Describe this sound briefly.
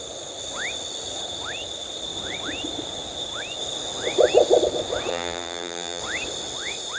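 Dusk chorus.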